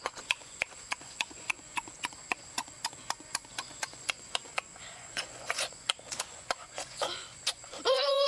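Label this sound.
chewing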